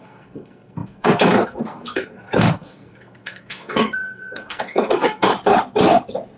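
Kitchenware being handled: a string of irregular sharp knocks and clinks, like bowls and utensils set down on a counter, with a short steady beep about three and a half seconds in.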